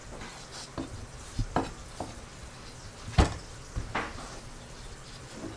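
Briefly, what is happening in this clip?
Irregular knocks and taps of a knife and hands on a plastic cutting board.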